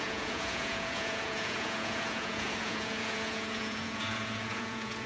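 Automatic horizontal hydraulic waste-paper baler running, a steady machine noise with several constant hums from its motor and hydraulic pump. A lower hum joins about three and a half seconds in.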